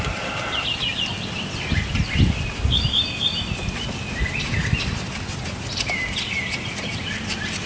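Outdoor ambience with birds chirping now and then, and faint low knocks from hand work on an engine as a bolt is started into a water pump.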